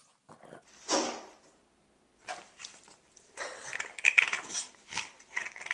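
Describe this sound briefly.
A small dog 'talking'.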